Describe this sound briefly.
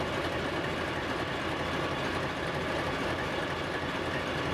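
Kolomna 5D49 V16 diesel engine of a BR232 'Ludmilla' locomotive running steadily, heard loud and close from inside the engine room, with steady high tones over the engine's dense clatter.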